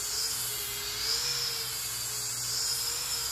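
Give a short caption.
Electric angle grinder with a sanding disc sanding a pine tabletop, its motor whine wavering in pitch as it is pressed and moved across the wood.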